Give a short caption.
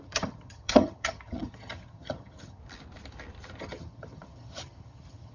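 Scattered light clicks and plastic knocks as a plastic engine cover is set back over the engine and pressed into place by hand.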